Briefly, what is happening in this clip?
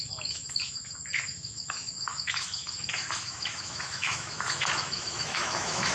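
Insects droning outdoors: a steady, high-pitched, pulsing trill.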